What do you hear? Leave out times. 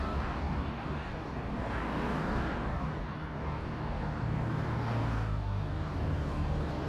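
Loaded diesel logging trucks running on the road, a deep engine note that rises and falls in pitch as they pull away and pass, with tyre and traffic noise.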